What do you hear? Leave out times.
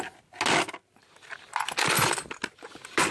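Metal hand tools clinking and clattering against each other and the plastic tray as a hand rummages through a toolbox, in irregular bursts with short pauses.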